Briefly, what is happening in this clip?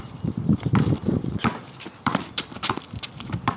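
A basketball being dribbled on asphalt: a long run of sharp, irregularly spaced bounces.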